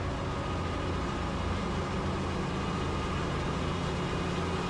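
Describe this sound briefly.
Heavy diesel-powered harvest machinery running steadily: a constant low engine drone with several steady tones above it, unchanged throughout.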